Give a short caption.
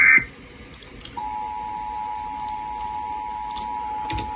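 Sage EAS ENDEC sending an Emergency Alert System header.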